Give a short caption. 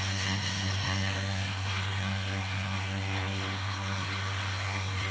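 Small electric rotary vane vacuum pump running steadily with a strong hum and a hiss while it holds vacuum on a vacuum drying oven.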